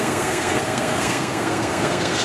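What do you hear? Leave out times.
Demolition excavator at work: engine and hydraulics running under load, with continuous clattering and scraping of rubble.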